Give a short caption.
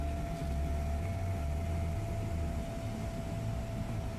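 Electric motors of a 2016 Nissan Murano's panoramic moonroof and power sunshade running.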